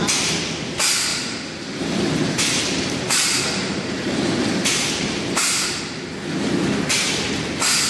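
Plastic bag making machine cycling: sharp hissing clacks come in pairs, the two about three-quarters of a second apart, repeating about every two and a quarter seconds over a steady mechanical churn.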